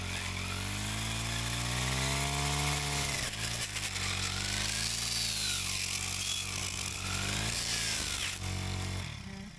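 Brush cutter with a toothed disc blade running and cutting into a burnt stump, its pitch rising and falling several times as the blade works. The motor winds down near the end.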